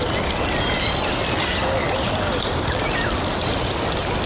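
Steady running water with faint, scattered bird chirps over it.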